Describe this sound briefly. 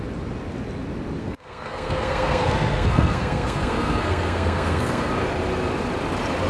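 Scania truck driving along the road, its diesel engine running steadily under road noise.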